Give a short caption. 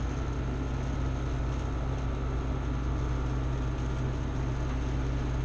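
A fan running steadily with a low hum and a faint high whine.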